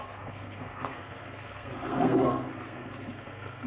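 Pork and carrots cooking in a wok, a low steady hiss, with one brief louder sound about two seconds in.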